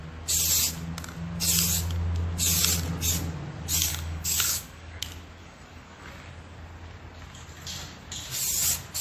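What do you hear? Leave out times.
Aerosol spray-paint can hissing in many short bursts as strokes are sprayed.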